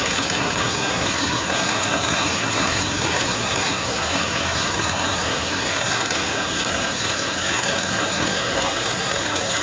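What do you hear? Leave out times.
Industrial overlock (picot) sewing machine running steadily at speed, its motor and needle mechanism giving a continuous whir as it stitches a picot edge along the fabric hem.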